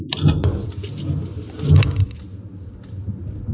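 Road and tyre rumble inside a Lexus RX450h's cabin as the SUV swerves left and right. A few sharp clicks and knocks come through, and the loudest event is about one and a half seconds in.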